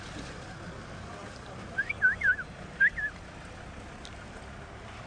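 Short high-pitched wavering animal calls: a quick run of three or four about one and a half seconds in, then one or two more a second later.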